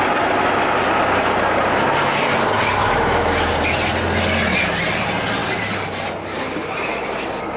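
A heavy tip truck's diesel engine running as the truck pulls away past the microphone, growing a little quieter near the end.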